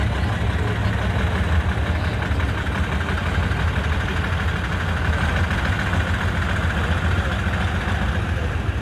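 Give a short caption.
Engine of a six-wheeled truck-trial racing truck running under load as it crawls through deep mud, a steady low drone.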